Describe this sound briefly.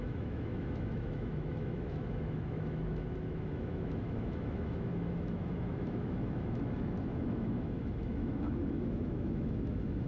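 Cabin noise of a Boeing 737-800 taxiing, its CFM56 engines running at low power.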